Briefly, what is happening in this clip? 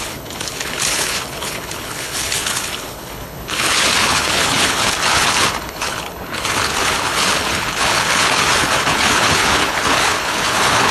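Plastic tarp being dragged, shaken out and bunched up.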